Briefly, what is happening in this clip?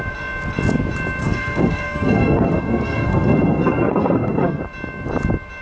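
Wind buffeting the microphone in irregular gusts over a steady high-pitched ringing of several tones, as a diesel freight locomotive approaches from a distance.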